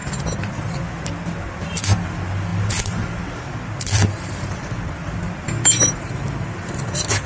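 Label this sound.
metal tapping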